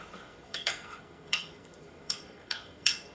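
A metal spoon clinking against the inside of a small drinking glass while chia seeds are stirred into water to soak. There are about nine light, irregular clinks, each with a short ring.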